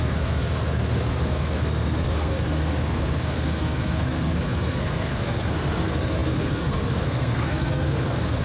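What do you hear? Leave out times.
Automatic piston filling and screw-capping machine for engine-oil bottles running continuously: a steady mechanical hum with a constant high whine over it.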